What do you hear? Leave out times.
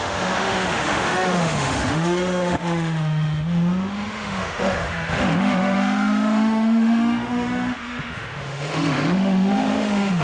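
Ford Escort rally cars driven flat out on a gravel stage: engines revving hard, the pitch climbing and dropping again and again through gear changes and lifts.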